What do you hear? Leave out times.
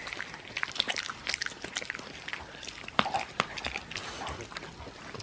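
Siberian husky chewing a hard alligator-shaped dental chew at close range: an irregular run of crisp crunches and teeth clicks.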